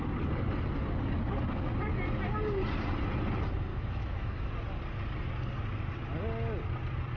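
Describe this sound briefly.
A steady low rumble of a vehicle engine running.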